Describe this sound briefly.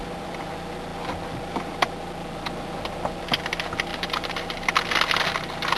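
Car engine and road noise heard from inside the cabin while driving, with a few sharp clicks or rattles.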